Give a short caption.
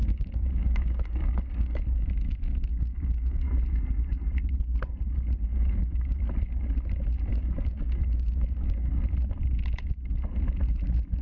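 Cyclocross bike riding fast over a rough grass and dirt course, heard through an action camera on the bike: a steady, heavy low rumble of wind and ground vibration, with many small clicks and rattles from the bike.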